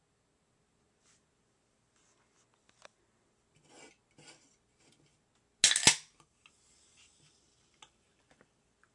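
Handling noise: scattered rubbing and small clicks, with one loud scrape or knock about five and a half seconds in.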